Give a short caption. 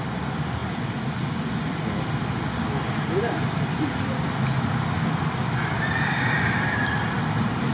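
Outdoor ambience.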